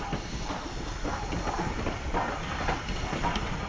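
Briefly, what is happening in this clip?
Norfolk and Western No. 475, a 4-8-0 steam locomotive, running past close by with steam hissing over a low rumble.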